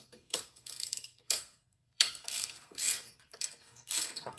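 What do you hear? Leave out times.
Hand socket ratchet clicking in quick repeated strokes as it loosens the muffler bolts on a Kohler mower engine.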